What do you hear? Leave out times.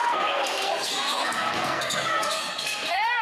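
Live basketball game sound in a gym: the ball bouncing on the hardwood court, amid the voices of players, coaches and spectators.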